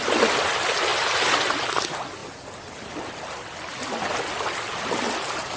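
Sea waves washing and breaking: a noisy rush of water that swells, eases off about two seconds in, and builds again.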